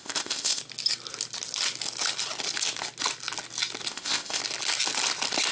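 Foil wrapper of a Bowman Platinum baseball card pack being torn open and crinkled by hand: a run of irregular crackling rustles that stops just before the end.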